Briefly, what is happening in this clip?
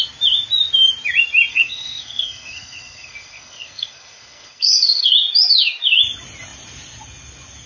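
Oriental magpie-robin singing.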